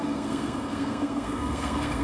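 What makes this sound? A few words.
grinder motor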